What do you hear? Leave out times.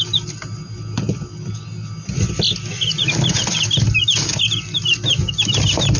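A brood of week-old Easter Egger chicks peeping.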